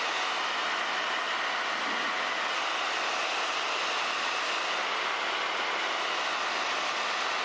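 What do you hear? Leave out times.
Steady drone of a Cessna 210D's engine, propeller and rushing air in flight, unbroken and even in loudness.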